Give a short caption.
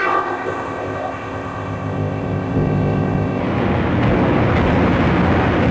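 0 Series Shinkansen departing.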